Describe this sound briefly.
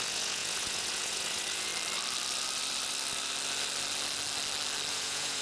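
Brush cutter running at speed with its spinning nylon-line head held against a rock, the line slapping the stone and wearing away fast. This is cheap Chinese trimmer line on test.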